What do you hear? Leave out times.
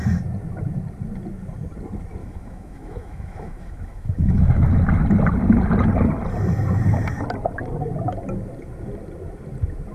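Scuba diver's exhaled bubbles from the regulator, recorded underwater.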